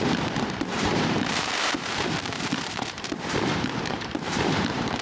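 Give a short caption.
Firework mine/barrage cake (Galactic Crackle Star, 145 shots) firing shot after shot without pause, its bursts overlapped by the dense crackle of crackling stars.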